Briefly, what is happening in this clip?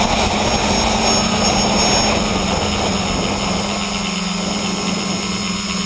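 Tricopter's electric motors and propellers buzzing steadily at one pitch, heard from the camera mounted on the craft.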